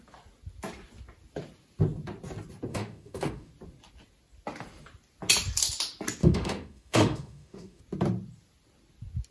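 Irregular knocks, bumps and scrapes, as of things being handled or knocked against, loudest from about halfway through to near the end.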